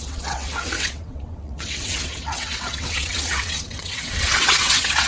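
Water trickling and splashing, with a short break about a second in.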